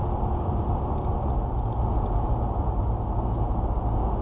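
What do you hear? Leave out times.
A car driving on a gravel road, heard from inside the cabin through a dashcam: a steady rumble of engine and tyres on the gravel, with faint scattered ticks.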